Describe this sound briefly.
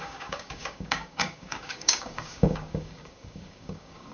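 Handling noise of a CPU liquid cooler being positioned in a PC case: scattered light clicks and knocks.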